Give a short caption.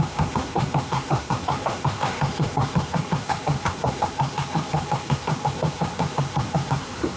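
Crayon tapping and stroking on paper in quick, short strokes.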